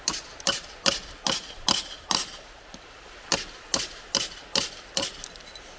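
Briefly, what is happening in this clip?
Mallet striking a chisel held against rock, chiselling out a fossil.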